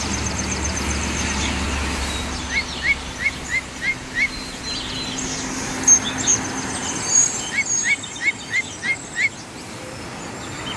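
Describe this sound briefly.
Several songbirds singing in the early morning: rapid high trills and slurred whistled notes from more than one bird.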